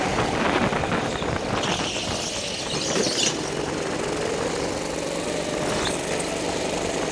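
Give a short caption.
Go-kart motor running hard while lapping, its pitch rising and falling as the kart speeds up on the straights and slows for the corners, with brief tyre squeals through the turns.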